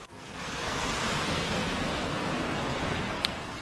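River rapids rushing over rock ledges, a steady wash of white water that swells in over the first second after a brief drop-out.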